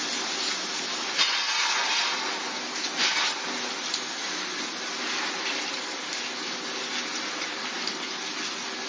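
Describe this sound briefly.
Two-spindle CNC drilling machine running with both drills cutting into metal plate: a steady hum with several held tones under a constant hiss, and a few faint brief clicks.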